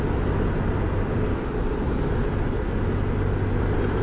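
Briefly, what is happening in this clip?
Motorcycle cruising at about 50 km/h: a steady low engine hum under a constant rush of wind and road noise.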